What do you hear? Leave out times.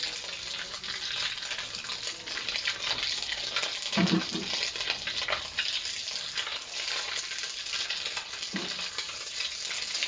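Dried anchovies (ikan bilis) frying in hot oil in a wok: a steady sizzle with many small crackles as they are fried until crisp, stirred with a silicone spatula.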